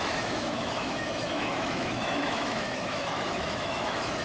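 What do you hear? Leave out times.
A double-stack container freight train rolling past at steady speed, its wheels rumbling and clattering on the rails without a break.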